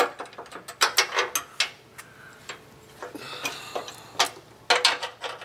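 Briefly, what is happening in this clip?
Steel slider frame-mount bracket knocking and scraping against the Ford Bronco's frame as it is worked into place: a run of irregular metallic clicks and clanks.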